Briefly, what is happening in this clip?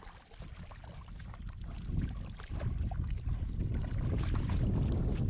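Water sloshing and splashing with small crackling clicks.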